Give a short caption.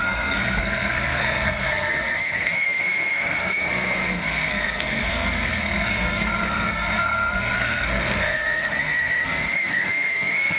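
410 sprint car's V8 engine heard on board at racing speed.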